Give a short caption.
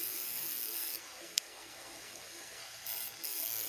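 Tattoo machine buzzing in on-and-off runs.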